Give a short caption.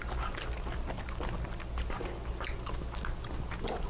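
Spoon scraping the roe and innards out of a soy-marinated crab shell (ganjang gejang) into a bowl of rice, heard close up as many small clicks, scrapes and wet squelches of the spoon against the shell and the bowl.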